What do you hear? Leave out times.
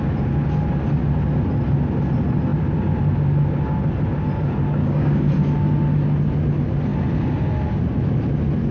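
Tatra KT8D5 articulated tram running along the line.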